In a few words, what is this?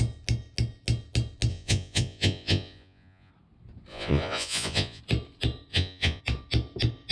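hammer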